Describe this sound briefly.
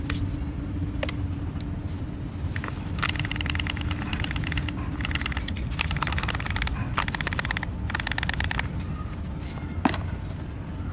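A spatula knocks and scrapes through mashed sweet potato in a bowl. This gives way to several stretches of grainy rattling, as starch and sugar are poured into the bowl.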